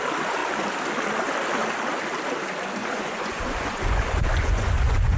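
Small river running with a steady rushing sound. About three seconds in, gusty wind starts buffeting the microphone with an uneven low rumble.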